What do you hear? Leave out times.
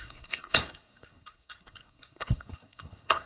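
People laughing hard.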